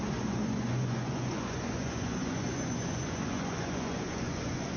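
Steady rush of water sheeting down a textured wall fountain.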